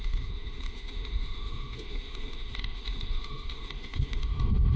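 Underwater ambience through a camera housing: a constant low rumble of water with many faint scattered clicks. A thud and a louder low surge come near the end.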